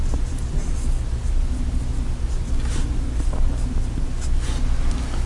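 Round watercolor brush stroking across cold-press watercolor paper, a faint, scratchy, irregular sound of short strokes, over a low steady hum.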